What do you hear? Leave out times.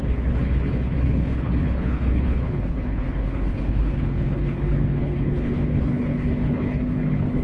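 Interior sound of a Scania CN230UB single-deck bus under way, its rear-mounted engine drone rising and falling in pitch as it pulls through its gears, with a few short clicks and rattles from the cabin.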